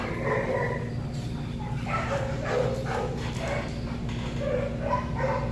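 A dog giving short, high-pitched whines and yips, many in a row, over a steady low hum.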